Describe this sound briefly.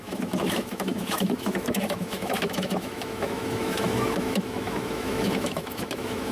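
A small loudspeaker driver sitting in the neck of an empty plastic water can plays low notes that step up and down in pitch over a steady hum, with the can adding boom to the bass.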